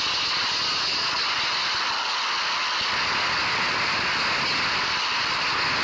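Loud, steady hiss-like noise spread evenly across high and low frequencies, with no pitch and no breaks.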